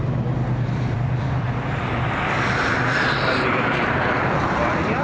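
A steady low engine hum, strongest in the first half, with a broad rushing swell of vehicle noise through the middle.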